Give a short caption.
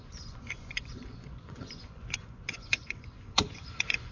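Small 7/16 wrench clicking and scraping against the bolt of a corroded battery cable terminal clamp: irregular sharp metallic clicks and ticks, as a poor battery connection that kept the van from starting is tightened. A steady low hum runs underneath.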